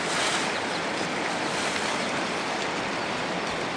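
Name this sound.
rustling foliage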